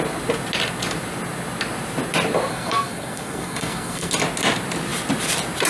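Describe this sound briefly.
Small stainless steel workholding parts and a T-handle Allen key clicking and knocking against a micro ball vise and a steel bench plate as a bolt is fitted and tightened.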